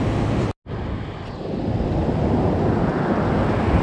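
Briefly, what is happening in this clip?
Ocean surf churning against a rock breakwater, a steady rushing wash with wind buffeting the microphone.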